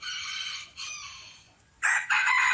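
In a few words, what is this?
chicken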